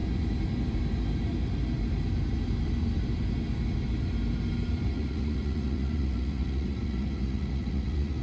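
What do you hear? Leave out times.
Boeing 757-200's jet engines running at low power as the airliner taxis, heard inside the cabin over the wing: a steady low rumble with faint engine tones sliding slowly down in pitch.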